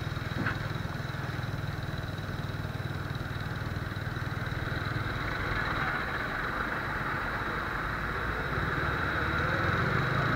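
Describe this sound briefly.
TVS Apache RTR 180's single-cylinder motorcycle engine running as the bike is ridden, a steady low drone.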